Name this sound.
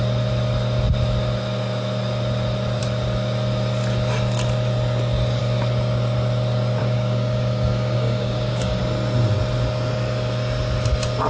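hum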